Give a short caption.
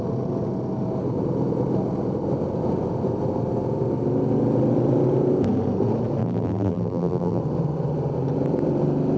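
BMW boxer-twin motorcycle engine running on the road, its revs rising and falling through a run of bends, with tyre and wind noise close to the rear wheel.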